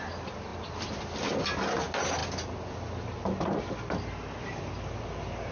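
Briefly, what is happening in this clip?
Wooden outer cover being set down on a Langstroth beehive.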